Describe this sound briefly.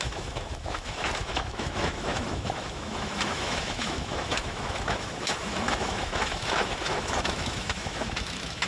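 A sailboat under sail in a breeze: wind on the microphone and water rushing along the hull, with scattered sharp knocks and slaps.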